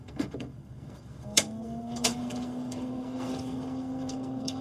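Light clicks of a circuit board being pushed into its card slot in a Sony PCM-1630 processor. About a second in, a sharp click starts a steady low hum that rises slightly in pitch at first, and a second click follows.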